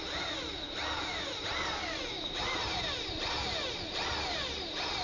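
Electric drill boring out seized metal pins, its whine dropping in pitch over and over as the bit loads up in the metal, with a steady high tone above it. It cuts off suddenly at the end.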